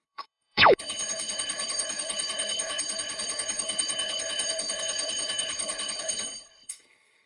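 Countdown timer's end alarm: a quick falling swoop, then a fast, even ringing that runs for about six seconds and stops abruptly.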